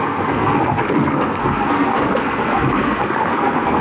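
Polaris personal watercraft idling, its jet churning the water at the stern: a steady noisy rush.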